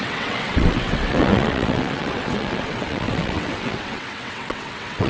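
Heavy rain falling steadily, with a rolling rumble of thunder about half a second in and another starting near the end.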